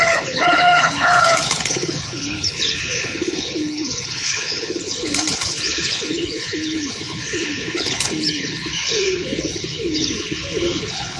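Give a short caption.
Domestic pigeons cooing around a rooftop loft, with bursts of wing-flapping as birds take off and circle.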